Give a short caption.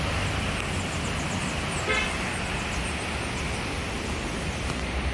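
Steady street traffic noise.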